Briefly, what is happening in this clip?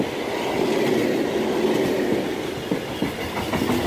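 Freight train of car-carrier and hopper wagons rolling past close by: a steady loud rumble with repeated clickety-clack as the wheelsets cross rail joints.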